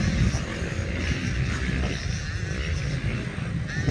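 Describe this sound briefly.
Motocross dirt bike engine running on the track, its pitch rising and falling as the rider works the throttle.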